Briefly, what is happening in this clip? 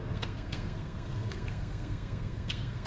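Hand-eating of crab and seafood: scattered small clicks and cracks of shells being broken and picked apart, over a steady low hum of room noise.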